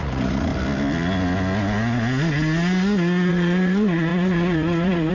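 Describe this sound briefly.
KTM SX 125 two-stroke single-cylinder engine idling.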